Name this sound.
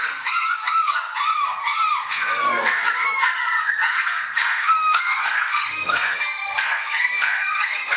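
puppies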